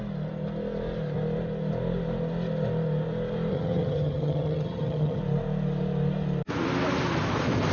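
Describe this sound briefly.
An off-road vehicle engine running at a steady pitch.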